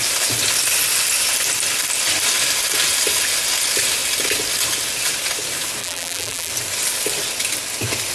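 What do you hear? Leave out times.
Chicken in a cornstarch-thickened sauce sizzling in a hot cast iron wok while being stirred with a spatula: a steady hiss with scattered light clicks of the spatula against the pan.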